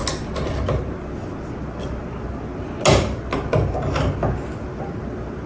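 Katana lock decoder being inserted into a lock cylinder and seated: faint metal scraping and light clicks, with one sharp click about three seconds in and a few softer clicks just after it.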